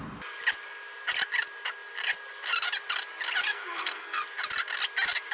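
Close-up handling noise of fingers rubbing together and clicking against a small plastic blood ketone meter and its test strip: scratchy rubbing with many sharp little clicks, over a faint steady high tone.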